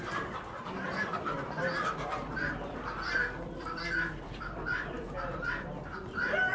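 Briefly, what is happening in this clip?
Chickens clucking.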